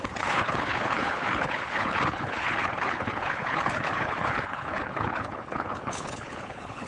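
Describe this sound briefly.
Steady engine and road noise from inside a moving vehicle at highway speed.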